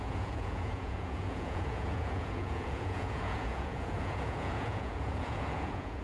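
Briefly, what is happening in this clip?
Inside a Toei 5500 series subway car standing at a station: the car's equipment keeps up a steady low hum.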